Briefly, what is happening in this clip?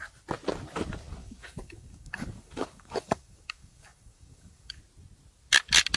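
Close handling noise from a small ice-fishing rod with a plastic reel, the fishing line and the angler's clothing: scattered scrapes and clicks.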